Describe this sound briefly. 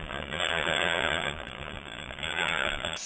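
HPI Savage Flux radio-controlled truck's brushless electric motor and drivetrain whining under hard throttle, running on a 4S LiPo. It comes in several loud stretches with quieter gaps between them.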